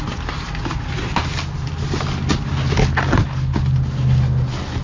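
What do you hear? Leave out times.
A cardboard box being handled and its flaps pulled and torn open, with rustling and several sharp knocks and crackles.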